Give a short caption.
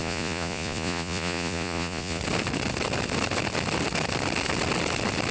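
Onboard sound of a Caterham Roadsport race car at speed: its engine running hard under loud, steady wind rush on the open car's camera microphone.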